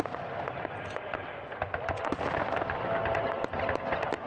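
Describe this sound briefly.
Aerial fireworks display: a dense, continuous run of shell bursts, bangs and crackling pops, many overlapping with no break.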